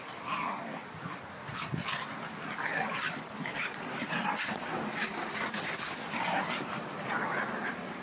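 Two dogs, an American Mastiff and a Mini Australian Shepherd, playing: short dog vocal sounds mixed with scattered clicks and scuffling rustles, busiest in the middle.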